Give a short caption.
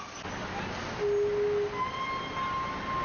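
City road traffic noise, with vehicle horns sounding several times.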